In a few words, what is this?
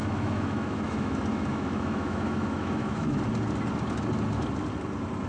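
bus engine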